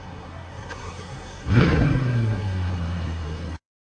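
Bugatti Chiron's quad-turbo W16 engine running steadily, then about one and a half seconds in it jumps louder in a short rev whose pitch rises and falls back, settling to a steady, higher idle. The sound cuts off suddenly near the end.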